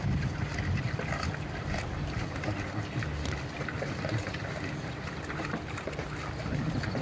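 Javelinas feeding: scattered small crunching clicks of chewing and rooting over a low steady rumble.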